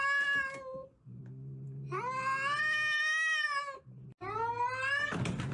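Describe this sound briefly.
A ginger domestic cat yowling at another cat.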